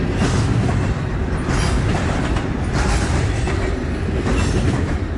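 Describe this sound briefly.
Double-stack intermodal freight cars rolling past close by: a steady heavy rumble of steel wheels on rail, with short high-pitched wheel squeals coming and going.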